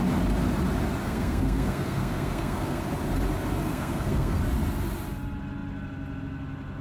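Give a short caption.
Inside a kei van's cabin, the engine runs at low speed as the van creeps forward.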